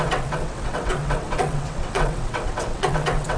Šlavantai, Lithuania - House porch after the rain
Water dripping around a house porch after the rain. Recorded with ZOOM H5.